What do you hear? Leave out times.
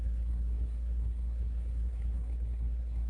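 Truck engine running steadily under way, heard from inside the cab as a loud, unbroken low rumble.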